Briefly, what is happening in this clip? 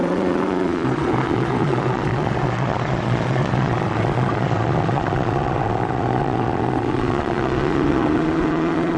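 2000 Ford Mustang GT's V8 exhaust running alongside at highway speed, its engine note holding steady pitches that shift up and down several times, over heavy road and wind noise heard from inside a car.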